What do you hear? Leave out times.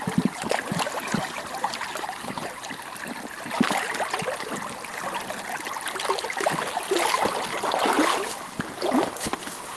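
Rubber boots wading through shallow, muddy water: irregular sloshing steps with some sharper splashes.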